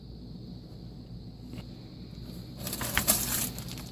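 Thin plastic jug being handled close by, crinkling and rustling briefly about three seconds in, over faint room tone.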